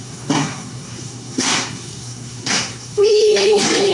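A few short knocks or rustles about a second apart, then a steady hummed note from a child's voice near the end.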